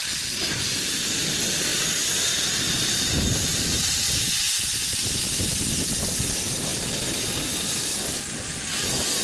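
Steady rushing of wind across the microphone, mixed with the whir of a zip-line trolley running fast along its steel cable during a ride.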